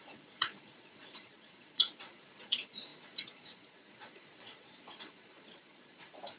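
Close-up eating sounds: scattered, irregular soft clicks and wet smacks of a person chewing a mouthful of food.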